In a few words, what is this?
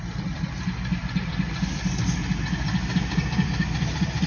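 locomotive engine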